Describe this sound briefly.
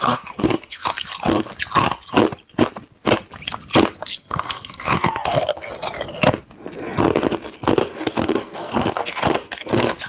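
Hard clear ice being bitten and chewed, close to a clip-on microphone: a dense, loud run of sharp crunches and crackles as the chunks crack between the teeth.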